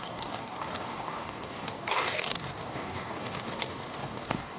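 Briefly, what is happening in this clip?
Street hockey play on asphalt.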